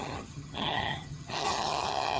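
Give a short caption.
A person's faint breathing, several short breathy puffs.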